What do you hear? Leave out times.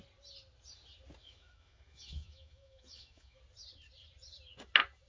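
Small birds chirping over and over in short falling notes.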